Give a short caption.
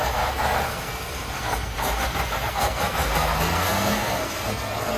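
Heavy diesel truck engine running, its pitch rising and falling a little.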